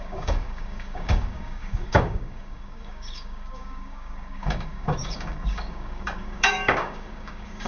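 Oil palm fruit bunches being loaded by hand from a pickup bed into a truck: irregular knocks and thuds as the bunches are handled and land, with a brief creak-like sound about six and a half seconds in.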